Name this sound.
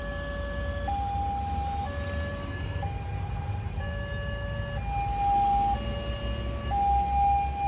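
crossing siren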